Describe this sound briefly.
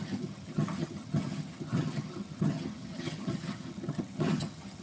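Curved carving gouge paring shavings from the inside of a wooden spoon's bowl: a run of short scraping cuts.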